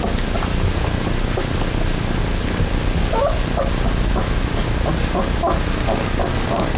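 Three-week-old German Shepherd puppies squeaking and whimpering as they tussle, in a run of short high squeaks that grows busier after about three seconds.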